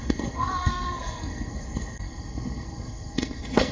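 A tennis ball struck hard by a racket near the end, a sharp crack and the loudest sound, with fainter ball hits and bounces before it. About half a second in comes a short high-pitched call lasting about a second.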